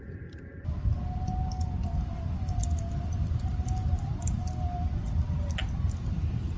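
Distant wavering howl, starting about a second in and held for about four seconds, with a shorter howl near the end, over a low rumble and scattered faint clicks.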